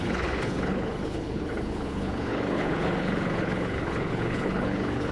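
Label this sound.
bus engine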